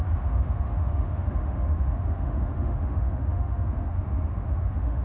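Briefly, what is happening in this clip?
Steady, distant roar of a Boeing 737-700's CFM56 jet engines as the airliner rolls out on the runway after landing, deep and rumbling with no distinct whine.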